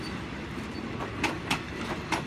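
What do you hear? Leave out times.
Passenger coaches of a long train rolling past. Steel wheels click over the rail joints in quick clusters above a steady rumble.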